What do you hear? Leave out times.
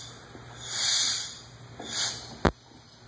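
Vintage tractor engine being started: a few sharp pops at irregular intervals with bursts of hissing in between, not settling into a steady run.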